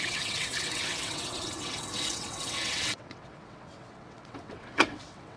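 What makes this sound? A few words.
water spray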